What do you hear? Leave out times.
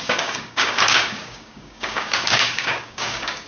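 Old folded paper instruction sheet being unfolded and smoothed out by hand.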